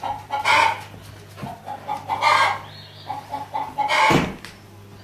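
Domestic hens clucking in short repeated notes, with three louder calls about a half, two and four seconds in, over a low steady hum.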